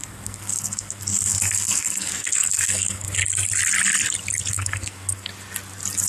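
Water from a plastic watering can's rose sprinkling onto soaked soil in small plastic pots, in spells that stop and start as the can moves between pots.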